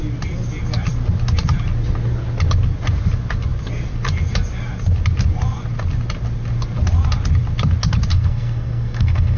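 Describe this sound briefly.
Typing on a computer keyboard: irregular runs of quick key clicks over a steady low hum.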